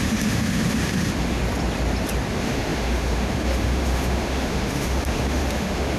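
Small wood fire crackling under a steaming clay cooking pot: a steady hiss with scattered faint pops, and one sharper snap about five seconds in.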